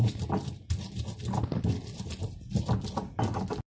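Stone pestle pounding and grinding hydrated guajillo chiles in a volcanic-stone molcajete: irregular dull knocks of stone against stone through the wet chiles, roughly two a second. The sound cuts off abruptly just before the end.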